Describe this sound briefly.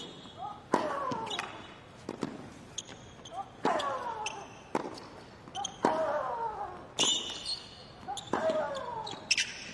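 A long hard-court tennis rally: a serve.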